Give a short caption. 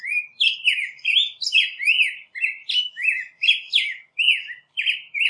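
Black-headed grosbeak singing: a long, unbroken run of short whistled phrases, each sliding up or down in pitch.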